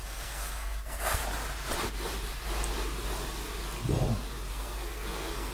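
Hands rubbing and brushing over the felt of a stiff top hat held close to the microphone, a few soft rustles, with a brief low sound about three and a half seconds in.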